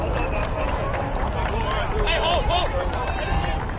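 Several people shouting and calling over one another around a rugby ruck, with a steady low rumble underneath.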